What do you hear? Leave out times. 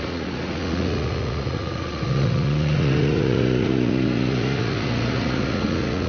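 Motorcycle engine running on the road, its pitch rising and falling with the throttle.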